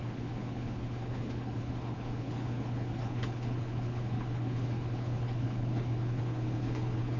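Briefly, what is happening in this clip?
Human centrifuge running under a slowly building G load: a steady low hum that grows slightly louder as the run goes on, with a couple of faint clicks.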